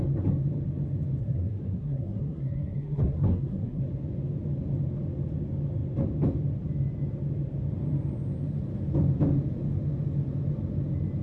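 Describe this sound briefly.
Steady low rumble inside the carriage of a JR Hokkaido 721 series electric multiple unit.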